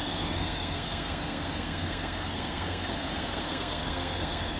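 A continuous carbonization furnace plant running: a steady, even machine drone with a low hum and a thin high whine over it.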